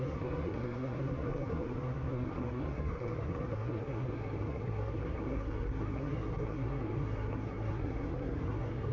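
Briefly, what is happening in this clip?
New Holland TD 5.90 tractor's diesel engine running while driving, heard from inside the closed cab.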